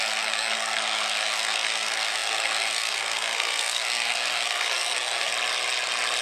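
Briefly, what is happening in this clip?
Farmall 460 tractor engine running hard under load while pulling a weight-transfer sled over the dirt track, with a continuous grinding, scraping noise.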